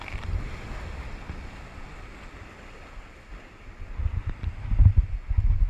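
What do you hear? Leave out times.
Surf breaking on and washing through the boulders of a rock jetty, surging loud a few times, with wind buffeting the microphone. A few sharp knocks come through it.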